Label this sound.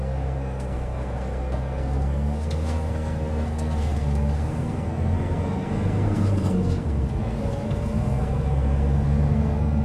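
van engine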